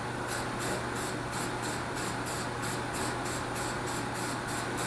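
Aerosol rattle can of spray paint being sprayed in short, quick bursts, about four faint hisses a second, while touching up a patch of aluminium.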